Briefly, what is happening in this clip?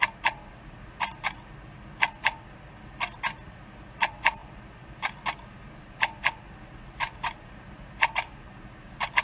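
Clock ticking.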